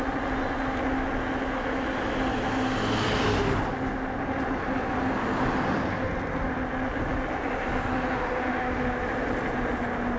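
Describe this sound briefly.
Nakto F6 electric fat bike riding on throttle alone at about 19 mph: a steady hum from the hub motor and fat tyres on asphalt under a rushing noise.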